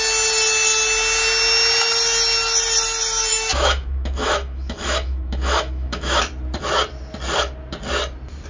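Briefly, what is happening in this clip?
Small rotary tool with a sanding drum running with a steady whine as it grinds the paint off a sheet-metal box cover.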